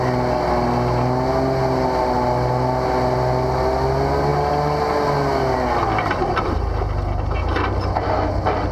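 Off-road vehicle engine running close by, its pitch rising and falling gently. About six seconds in, it turns into a rougher low rumble with scattered clanks.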